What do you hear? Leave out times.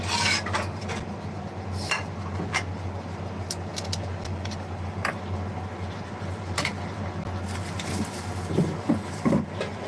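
Cooking pots, pans and utensils clattering and scraping in scattered knocks.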